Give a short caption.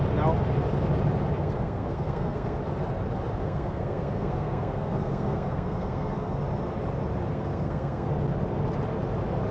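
Kenworth W900L semi truck driving down the highway: a steady diesel engine drone with road noise.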